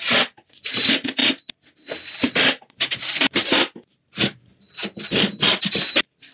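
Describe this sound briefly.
A plywood drawer slid out and pushed back in several times on metal ball-bearing drawer slides, heard as a run of short sliding strokes with brief pauses, some with a faint thin squeal.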